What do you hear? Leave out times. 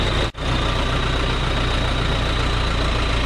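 Heavy diesel engine idling steadily, with a thin, steady high whine above it.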